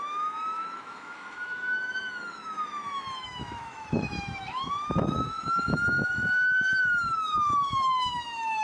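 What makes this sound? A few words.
siren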